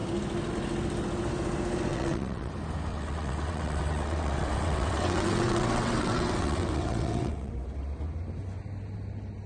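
Expedition truck's engine running as the truck pulls away and drives past close by, loudest a little past halfway, then dropping away.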